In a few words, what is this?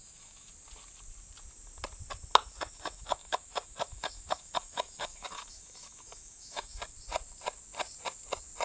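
knife chopping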